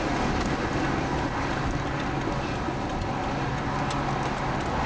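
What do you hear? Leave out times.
Road traffic on a wet road.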